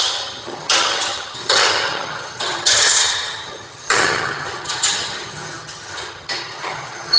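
Drywall lift's hand winch being cranked to raise a gypsum board toward the ceiling: sharp clicks and clunks about once a second, each ringing out briefly in a bare, echoing room.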